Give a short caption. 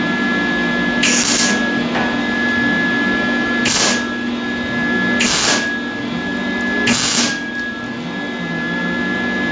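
MIG welder tack-welding cracks in the thin sheet steel of a 1974 MGB front valance, set turned down for the thin metal.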